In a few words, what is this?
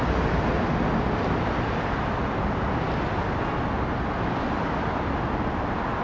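traffic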